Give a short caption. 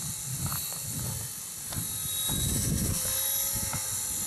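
RC model Bell 206 helicopter flying and hovering, a high-pitched motor and rotor whine that wavers up and down in pitch as the throttle changes.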